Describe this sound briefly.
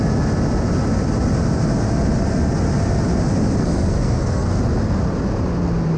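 SRF3 race car's engine heard from its open cockpit, running hard with heavy wind rush over the car and microphone.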